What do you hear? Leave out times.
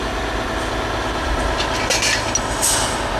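Engine of a 70-ton crane running at a steady hum under load, holding a house section on its lifting cradle.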